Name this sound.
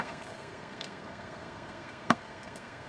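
knocking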